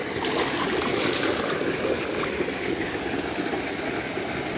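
Steady, soft water noise with a few faint small splashes as a hooked fish swirls and thrashes at the surface close to the bank.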